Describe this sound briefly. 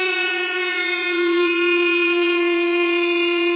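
Table-mounted router cutter running at full speed with a steady high-pitched whine as a wooden strip is fed through it to cut cornice moulding.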